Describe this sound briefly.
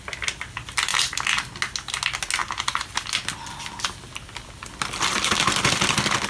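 Crinkling and rustling of MRE ration packets being handled and a small powder packet torn open.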